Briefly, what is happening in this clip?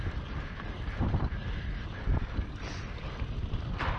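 Mountain bike being ridden over rough ground: wind rushing over the action camera's microphone, with frequent irregular knocks and rattles from the bike.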